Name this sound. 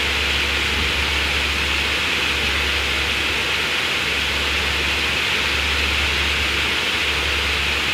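room tone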